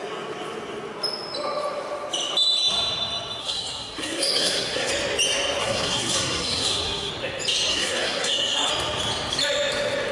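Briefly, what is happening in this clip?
A basketball bouncing on a hardwood gym floor during play, with sneakers squeaking and players' voices, echoing in a large hall.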